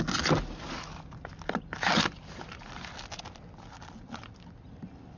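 Plastic-wrapped packages of frozen meat in foam trays crinkling and crunching as they are handled. A few short bursts come in the first two and a half seconds, the last one the loudest, then it goes quiet.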